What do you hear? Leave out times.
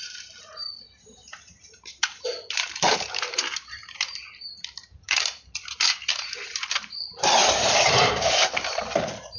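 Plastic toy vehicles being handled: clicks, knocks and rattles as a toy auto rickshaw is turned over and set down, with a few longer noisy bursts that fade out.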